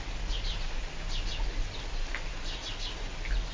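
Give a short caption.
Light rain falling steadily.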